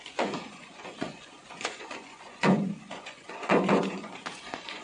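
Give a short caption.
Scattered dull knocks of heavy raindrops on a car's roof and glass, heard from inside the cabin.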